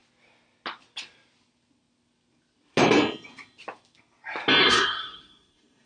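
Two metallic clangs from a steel hex bar and its plates being handled, about three seconds in and again a second and a half later, the second ringing briefly. A couple of light clicks come before them.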